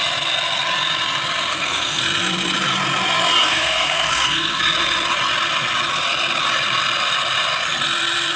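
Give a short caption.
Small bench drill press motor starts suddenly and runs with a steady whine.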